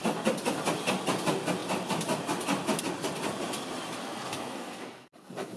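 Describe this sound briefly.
GWR 2884 class 2-8-0 steam locomotive No. 3802 pulling away with exhaust chuffs.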